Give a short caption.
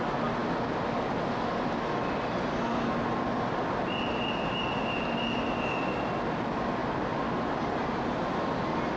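Steady background noise of a busy shinkansen station platform, with no train yet at the track.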